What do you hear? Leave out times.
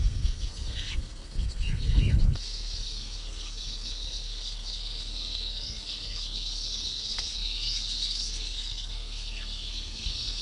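Many small birds chirping continuously in a dense, overlapping chorus.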